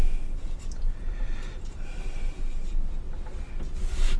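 Steel wool scrubbing a wooden rifle handguard: uneven scratchy rubbing strokes, louder scrapes just after the start and again about four seconds in, as paint residue is cleaned out of the wood's cutouts.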